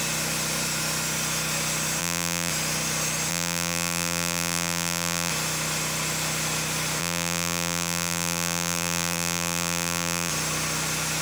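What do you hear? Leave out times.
Honda GX gasoline engine of an SMG Champion portable bandsaw mill running steadily at high speed, driving the band blade through a log. The engine note holds one even pitch throughout, with a constant hiss of sawing above it.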